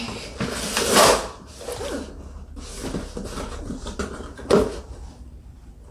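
Packing tape being peeled and ripped off a cardboard box, with scratching and rustling of the cardboard as the flaps are worked. Two short, louder rips stand out, about a second in and again a little before the end.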